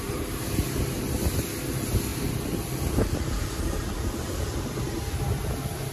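Motorboat running at speed across open water: steady engine and hull-on-water noise, with wind buffeting the microphone.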